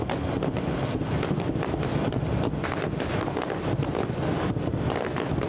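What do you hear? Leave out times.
Fireworks bursting in rapid succession, a dense, unbroken crackle of many small reports that stays loud throughout.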